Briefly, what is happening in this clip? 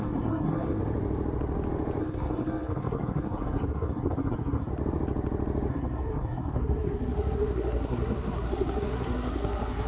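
Suzuki V-Strom adventure motorcycles running steadily at low revs as they ride slowly out of a yard.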